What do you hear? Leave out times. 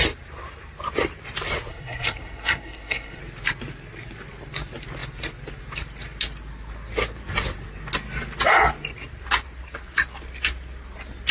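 Close-up eating sounds: chewing and lip smacking, with many short wet clicks, as a man eats curry by hand.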